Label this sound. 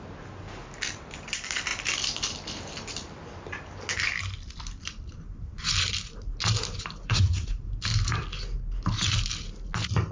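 mortar and pestle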